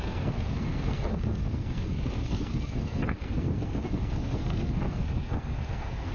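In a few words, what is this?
wind noise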